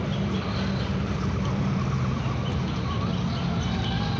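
A steady low mechanical hum, like a motor running.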